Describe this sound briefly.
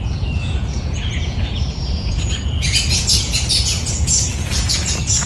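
Small birds chirping and singing in short repeated phrases over a steady low background rumble.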